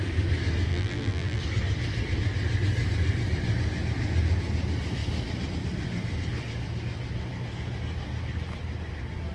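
Amtrak passenger train pulling away along the rails: a steady low rumble of wheels on track that slowly fades as it recedes.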